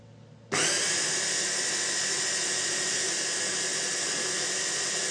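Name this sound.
food chopper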